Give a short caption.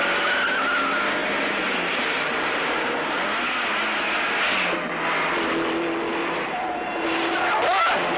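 Car-chase soundtrack from a 1970s action film: car engines running hard and changing pitch, with tyres squealing and skidding in several short bursts.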